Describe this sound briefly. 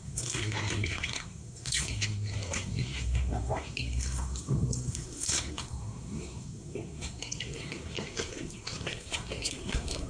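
Close-up eating sounds of crispy fried chicken wings: bites into the crunchy coating and chewing, many small crunches scattered throughout.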